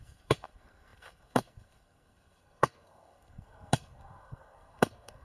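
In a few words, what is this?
striking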